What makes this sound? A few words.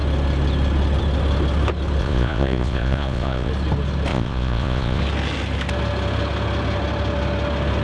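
truck engine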